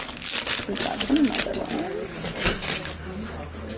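Clear plastic packaging bag crinkling in irregular bursts as a small lock is handled inside it, with a single sharp click about two-thirds of the way through.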